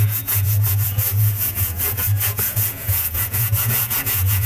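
Soft-bristled brush scrubbing degreaser into the inside of a car's wheel well in rapid, regular back-and-forth strokes, with a low hum that comes and goes underneath.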